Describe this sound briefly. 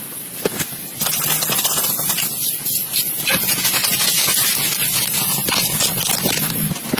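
Hands working loose soil around wooden sticks.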